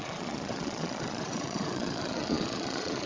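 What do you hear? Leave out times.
Iveco Stralis Hi-Way 460 tractor unit's six-cylinder diesel engine idling steadily.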